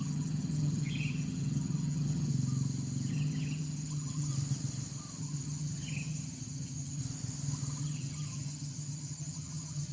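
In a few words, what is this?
insects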